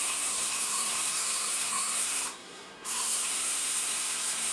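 Aerosol can of carburetor cleaner spraying steadily through its straw tube into the ports of a cylinder head, filling them to test whether the valves seal. The spray stops for about half a second midway, then starts again.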